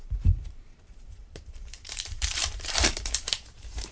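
Baseball trading cards being flipped through by hand, cards sliding and rustling against each other. The rustling is loudest for about two seconds in the middle, with a few light clicks and a soft bump near the start.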